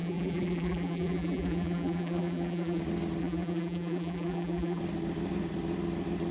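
Nitrous Suzuki GS drag bike's inline-four engine idling steadily through its open exhaust pipe, loud and even with no revving.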